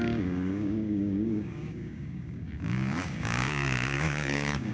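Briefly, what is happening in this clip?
Dirt bike engine revving up and down as the bike accelerates and shifts, its pitch rising and falling with each burst of throttle.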